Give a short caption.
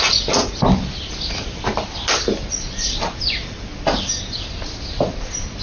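Small birds chirping faintly throughout.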